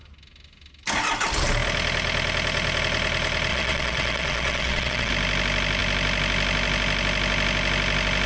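Yanmar VIO50-6 mini excavator's diesel engine starting about half a second in, right after the fuel filter change and bleeding air from the fuel system. It catches quickly and settles into a steady idle.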